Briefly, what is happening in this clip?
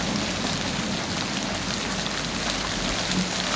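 Steady rain falling, an even patter.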